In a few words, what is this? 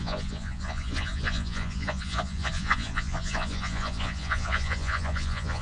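liquid pouring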